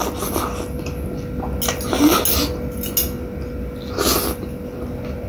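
Close-miked eating sounds: soup sipped from a spoon, mouth noises, and a metal spoon and fork against a ceramic plate, in a few short bursts. The loudest comes about two seconds in. A faint steady hum runs underneath.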